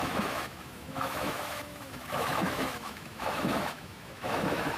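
Rhythmic splashing and rustling of a person wading through shallow swamp water and dense plants while hauling a wooden canoe through the vegetation, about five swishes roughly a second apart.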